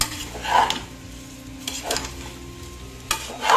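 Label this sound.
ladle stirring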